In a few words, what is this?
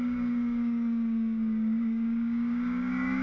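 motorcycle engine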